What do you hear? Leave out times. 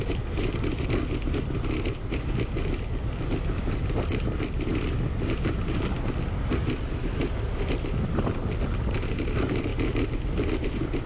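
Wind rushing over the microphone of a camera on a moving bicycle: a steady low rumble with scattered short clicks.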